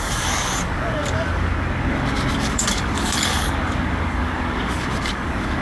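Aerosol spray-paint can hissing in two short bursts of about half a second each, one near the start and one about three seconds in, with a sharp click shortly before the second.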